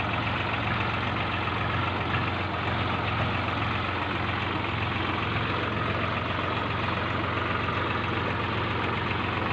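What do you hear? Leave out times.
Swaraj 834 XM tractor's three-cylinder diesel engine running steadily while the tractor is driven along, heard close up from the driver's seat.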